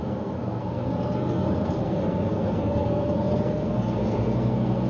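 Mercedes-Benz Citaro G articulated bus with a Voith automatic gearbox running on the move, heard from inside the cabin: a steady diesel engine hum with a faint whine that rises slightly midway. The engine note grows a little stronger about four seconds in.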